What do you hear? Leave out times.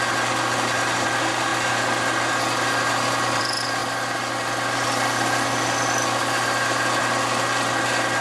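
Metal lathe running steadily with a hum, its cutting tool turning a replacement motor bushing. A few faint, short high squeaks are heard.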